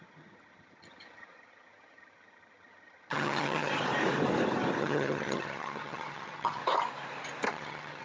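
A semi truck's diesel engine running, a steady low hum under a rushing noise, starting abruptly about three and a half seconds in after faint background. Two sharp short sounds near the end.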